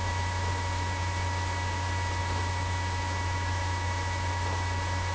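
Loud, steady electrical hum with a constant hiss and a few faint steady higher tones: recording-chain noise with no other sound over it.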